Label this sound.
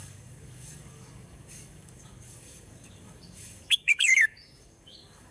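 bulbul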